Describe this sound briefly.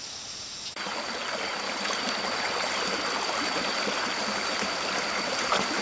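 Shallow rocky stream running over a small cascade.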